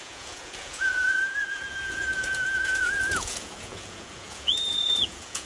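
A person whistling a call to bring pigeons in to feed: one long steady note of about two and a half seconds that drops away at its end, then a short higher note.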